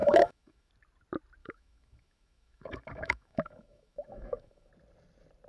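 Loud splash as the camera is plunged into the river, then muffled underwater sound: a few scattered knocks and clicks and a faint steady hum.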